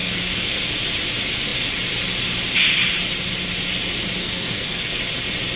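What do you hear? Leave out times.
Test generator attacked by repeated out-of-sync breaker closures, heard from a recording played back in a large hall.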